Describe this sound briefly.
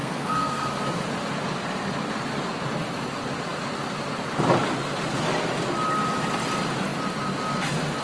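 Excavator working on demolition.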